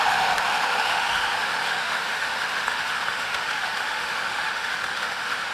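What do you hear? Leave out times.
A large audience applauding.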